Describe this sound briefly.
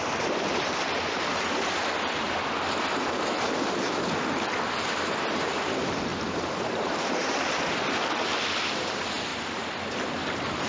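Small Baltic Sea waves lapping and washing onto a sandy shore.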